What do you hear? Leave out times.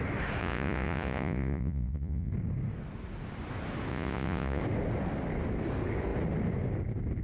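Loud rushing wind of skydiving freefall buffeting the camera's microphone, swelling and easing several times.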